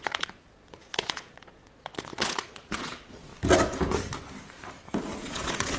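Plastic packaging crinkling in short, scattered crackles. About three and a half seconds in it gives way to denser rustling of cardboard and plastic as a hand reaches into a cardboard box.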